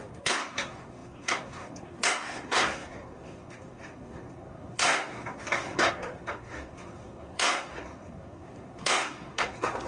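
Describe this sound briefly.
Hand hammer striking a fullering tool held on a warm railroad spike that rests on a sheet of aluminum over the anvil, lightly marking the cut line for a tomahawk blade.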